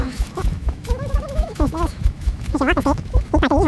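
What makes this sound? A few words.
voice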